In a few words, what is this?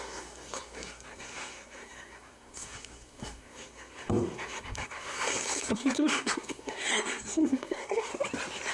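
dog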